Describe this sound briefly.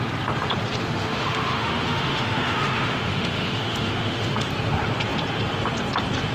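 Pakora batter frying in hot oil in a karahi over a wood fire: a steady sizzle, with a few sharp clicks scattered through it, the loudest late on.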